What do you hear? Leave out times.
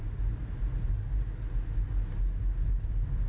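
Steady low rumble of a car driving at road speed, heard from inside the cabin: engine and tyre noise with no sudden events.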